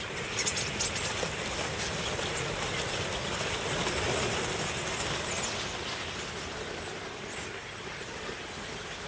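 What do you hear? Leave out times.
A huge murmuration of common starlings passing overhead.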